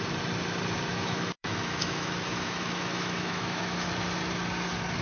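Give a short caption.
Steady mechanical hum of a running motor.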